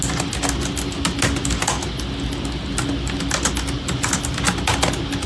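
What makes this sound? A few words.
clicks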